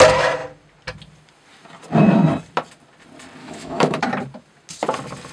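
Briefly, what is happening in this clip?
A wooden knife-testing rig being worked by hand under a weight disc: rubbing and sliding of wood and steel.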